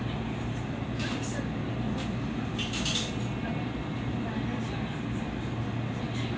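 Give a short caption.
Diesel railcar running along the track, heard from inside the car: a steady engine and wheel rumble with a few sharp clicks from the wheels over the rails.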